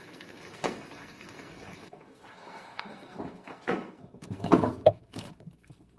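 Refrigerator door being opened and things inside handled: a run of short knocks and thuds, loudest about four and a half seconds in. Before that, a steady faint hiss of background noise with a single click.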